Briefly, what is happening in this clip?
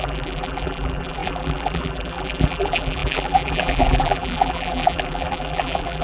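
Underwater water noise picked up by a submerged camera.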